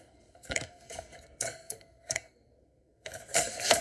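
Irregular sharp clicks and knocks with rubbing in between, from a phone being handled right against its microphone, ending in a quick cluster of knocks.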